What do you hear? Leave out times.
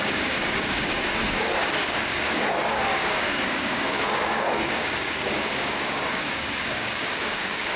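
High-pressure washer jet rinsing foam off a car, a steady hiss of water spraying onto the body and wheels.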